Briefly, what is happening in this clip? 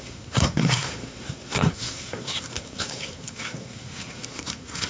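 Soft cloud cream slime being stretched, folded and pressed by hand: crackling, tearing sounds as it pulls apart.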